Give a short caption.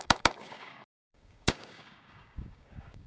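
Gunshots at an outdoor range: one shot.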